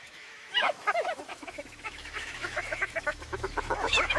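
A group of spotted hyenas calling over one another with short, high, bending squeals and cackles. The calls start about half a second in and grow denser and louder.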